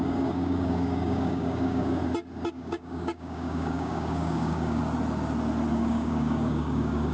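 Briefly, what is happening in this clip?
Loaded heavy diesel trucks climbing a hill slowly in low gear, engines running steadily under heavy load, with a truck horn sounding.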